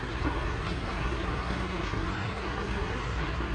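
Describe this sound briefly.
JCB Fastrac 1125 tractor engine idling just after a cold start, with a horrible beat while the air brakes build pressure. It keeps idling steadily through a few cuts in the recording.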